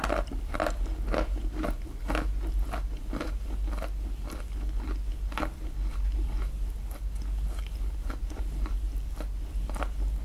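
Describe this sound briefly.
Edible clay with a creamy paste being bitten and chewed close to the microphone.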